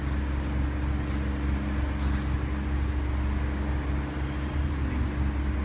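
Steady low mechanical hum with several fixed low tones, unchanging throughout.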